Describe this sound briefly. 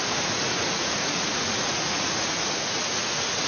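Waterfall cascading over limestone rocks close by: a loud, steady rush of falling water.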